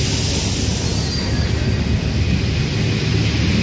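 Paris Metro Line 1 rubber-tyred train moving along the platform, a loud, steady rush of running noise with a faint rising whistle a little over a second in.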